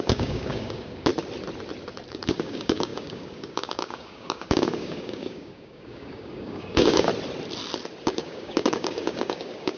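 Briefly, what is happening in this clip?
Fireworks display: a rapid, continuous run of bursting aerial shells and crackling, with a few louder bangs standing out.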